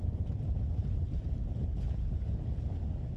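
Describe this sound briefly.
Wind buffeting the microphone aboard a moving ferry: a steady low rumble with no breaks.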